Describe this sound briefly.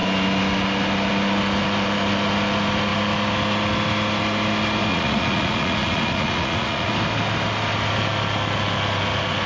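Yamaha Tracer 9 GT's 890 cc inline three-cylinder engine running on the road, under steady wind and road noise.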